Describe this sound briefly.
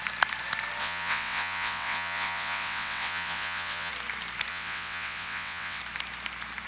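Large audience applauding.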